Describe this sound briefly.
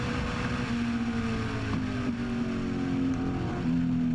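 1965 Shelby Cobra's V8 at racing speed, heard from on board the open car.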